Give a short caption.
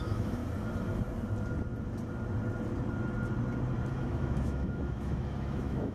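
Metrolink bilevel passenger coaches rolling past as a commuter train pulls out.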